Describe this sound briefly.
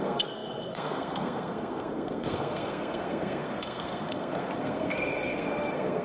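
Badminton play: several sharp racket-on-shuttlecock hits and court shoes squeaking on the floor, over a steady murmur of voices.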